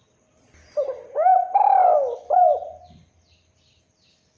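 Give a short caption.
Spotted dove cooing.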